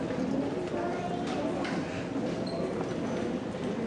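Indistinct murmur of voices in an auditorium, with scattered footsteps and light knocks on a stage floor.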